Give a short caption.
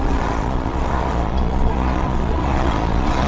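Car driving and gathering speed on a wet road, heard inside the cabin: a steady low rumble of engine and tyres.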